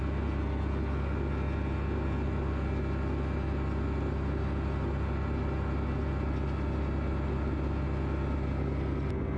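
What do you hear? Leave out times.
Steady drone of a propeller aircraft engine heard inside a glider's closed cockpit, with low rumble as the aircraft rolls along a dirt strip.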